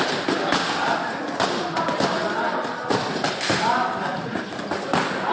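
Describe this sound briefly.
Boxing gloves smacking focus mitts in quick, irregular combinations, many sharp strikes throughout, with a voice talking over them.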